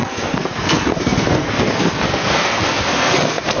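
Strong wind blowing across the camera's microphone, an even rushing noise, with a few faint clicks near the end.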